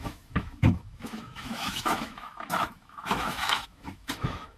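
Knocks, clicks and scraping-rustling noises of objects being handled and moved about in a small room, the sharpest knock about a second in.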